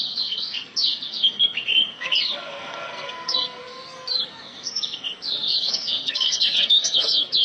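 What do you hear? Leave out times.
Kecial kuning (Lombok yellow white-eye, a Zosterops) singing: fast runs of short, high, downward-sliding chirps, phrase after phrase with brief pauses between. This is the 'ciak' chatter played as a stimulant track to get kept kecial singing.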